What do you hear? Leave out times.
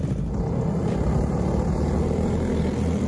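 Several racing karts' Tillotson single-cylinder four-stroke engines running and revving as the karts race.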